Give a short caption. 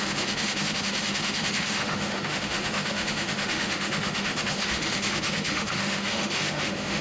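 Hands scrubbing shampoo lather into a man's hair and scalp: a fast, rhythmic rubbing of soapy hair that swells and eases in passes.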